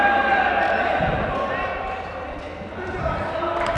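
Steady ambience of a large gymnasium during a stoppage in play, with faint, distant voices.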